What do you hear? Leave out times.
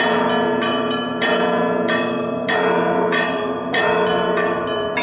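Bells ringing in a steady, unbroken run of overlapping strikes.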